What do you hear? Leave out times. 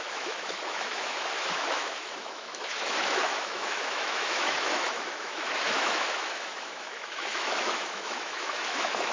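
Calm ocean waves washing onto a beach.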